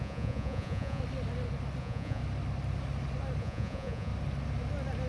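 The engine of a sand-unloading dredger pump runs at a steady, unbroken drone, with water from the pump's hoses spraying onto the sand.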